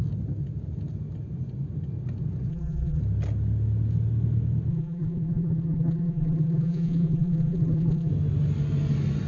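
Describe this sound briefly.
Toyota 86's flat-four engine and road noise heard from inside the cabin while driving slowly in traffic.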